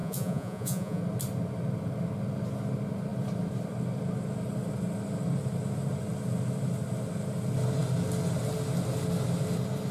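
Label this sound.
saucepan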